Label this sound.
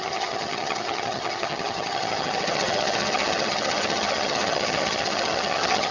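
sewing machine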